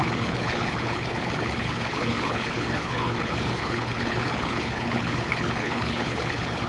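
Swimming-pool water gently lapping and sloshing around a small child paddling in arm floats, over a steady even hiss with a faint low hum beneath it.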